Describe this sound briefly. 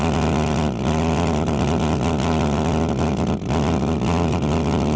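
Homemade valveless pulse jet made from aerosol cans running with a loud, steady, deep buzzing drone.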